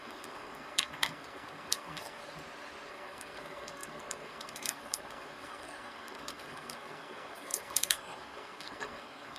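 Scattered small clicks and clinks of a screwdriver and the laptop's plastic and metal casing being handled and set down, a few at a time; the loudest cluster comes near the end, as the laptop is tipped up on its edge.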